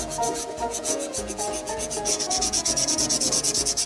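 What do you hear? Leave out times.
Felt-tip water pen scrubbing over magic water-painting paper in quick back-and-forth scratching strokes.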